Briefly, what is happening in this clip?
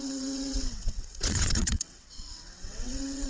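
Snowmobile engine revving up and down over and over, at times held at steady revs, under a steady rushing hiss.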